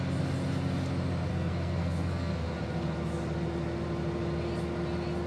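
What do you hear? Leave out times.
Van Hool AG300 bus's diesel engine running at road speed, heard from inside the passenger cabin.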